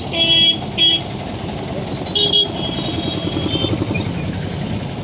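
Vehicle horns tooting briefly three times in the first three seconds, with a couple of fainter beeps later, over a steady rumble of street traffic.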